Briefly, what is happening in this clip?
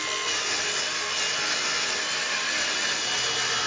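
Festool HKC55 18V cordless circular saw spinning up with a rising whine.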